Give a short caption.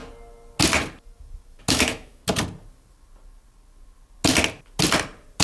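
Typewriter keys striking one at a time, four strikes.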